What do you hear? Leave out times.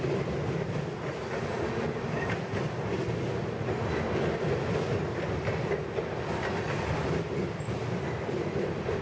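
Freight train of tank cars passing at close range: loud, steady sound of steel wheels running on the rails, with scattered clacks as the wheels cross rail joints.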